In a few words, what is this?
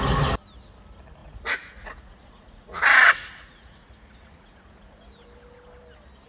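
macaw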